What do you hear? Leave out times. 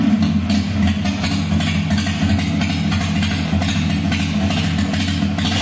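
Harley-Davidson Sportster's air-cooled V-twin running through an aftermarket stainless full exhaust system, settling from a rev into a steady idle.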